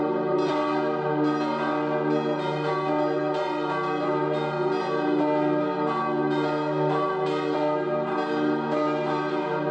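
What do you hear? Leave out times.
The four swinging church bells of 1888 by Rüetschi of Aarau, tuned to an E-flat major chord (E-flat, G, B-flat and the upper E-flat), ringing together in a full peal, with strikes overlapping continuously over a deep, lasting hum.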